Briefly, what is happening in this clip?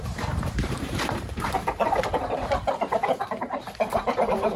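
Chickens clucking and calling on and off.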